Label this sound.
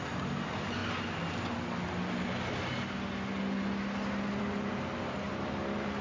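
engine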